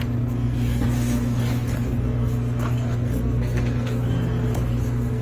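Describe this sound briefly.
Terry-cloth towel rustling and rubbing over a newborn puppy being stimulated to clear fluid from its lungs and start breathing, with scattered faint clicks, over a steady low hum.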